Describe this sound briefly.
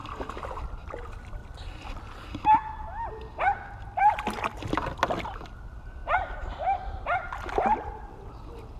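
A duck calling close up with short quacks, several in quick series at a time, over light water splashing.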